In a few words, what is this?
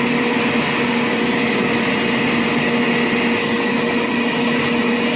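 juicer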